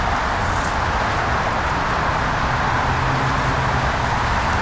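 Steady noise of freeway traffic on Interstate 94, an even wash of tyre and engine sound with no single vehicle standing out.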